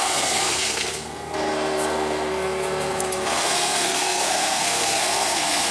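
Tow-behind wood chipper running hard while chipping conifer brush: a steady engine note under the rush of branches being shredded and chips blowing out the chute. The sound drops briefly about a second in, then comes back.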